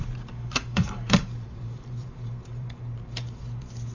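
Trading cards and rigid clear plastic top loaders handled on a desk: a quick run of three light clicks and taps in the first second and a half, another a couple of seconds later, over a faint steady low hum.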